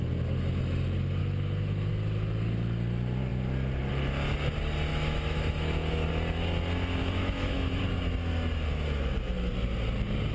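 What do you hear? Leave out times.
BMW R1200 boxer-twin motorcycle engine heard from the rider's seat while descending a winding road. The engine note rises and falls several times as the rider rolls on and off the throttle through the bends, over steady wind noise on the microphone.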